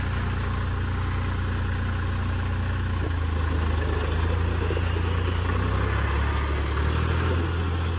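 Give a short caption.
Deutz-Allis 6250 tractor's air-cooled Deutz diesel engine running steadily as the tractor drives with its loader.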